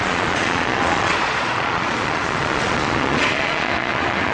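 Ice hockey game noise in a rink: a steady wash of skates on ice and spectators, with a few sharp clacks of sticks and puck.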